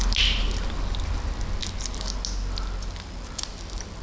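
Shell of a large fried prawn being peeled by hand: a sharp crack about a third of a second in, then a few faint scattered clicks and crackles.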